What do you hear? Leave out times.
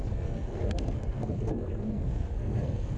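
Steady wind buffeting on the microphone of a point-of-view camera on a mountain bike riding down a dirt road, mixed with the rumble of the tyres over dirt and gravel.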